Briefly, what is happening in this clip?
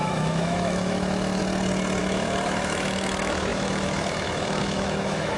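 Engines of parade cars and trucks rolling slowly past at close range.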